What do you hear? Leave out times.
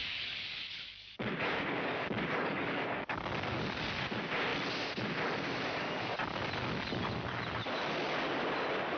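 A long run of explosions: repeated blasts over continuous rumbling.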